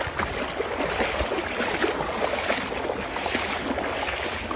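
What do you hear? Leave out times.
Two pocket bully dogs wading through a shallow creek, their legs splashing the water in a steady, irregular run of small splashes.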